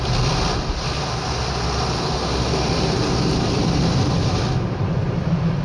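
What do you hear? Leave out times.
Automatic car wash spraying water over the car, heard from inside the cabin: a steady rush of spray over a low hum.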